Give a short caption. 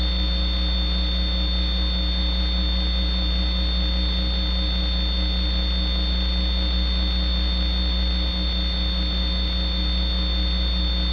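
Steady electrical hum on the audio feed: a low drone with a thin high whine above it, unchanging, with no other sound.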